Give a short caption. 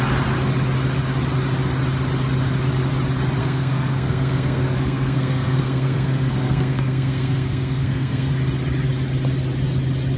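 A steady low mechanical hum with a couple of fainter higher overtones runs throughout.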